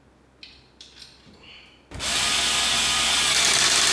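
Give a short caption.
Cordless drill-driver driving a bolt into a motor's mounting bracket: a few faint clicks first.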